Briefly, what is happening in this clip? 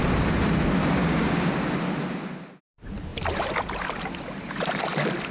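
Wind rumbling on the microphone and water lapping around a fishing kayak, with scattered clicks and knocks from handling.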